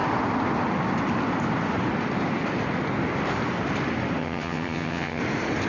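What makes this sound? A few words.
traffic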